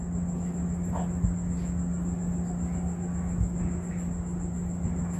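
Steady low electrical hum with a faint, thin high-pitched whine: the recording's background noise, with no speech.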